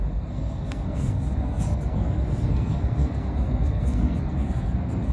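A steady low outdoor rumble, with faint, scattered flicks of paper trading cards being slid and sorted by hand.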